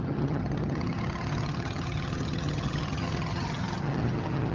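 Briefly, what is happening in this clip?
Motor vehicle engine running steadily on the move, with a dense rush of road and wind noise over it.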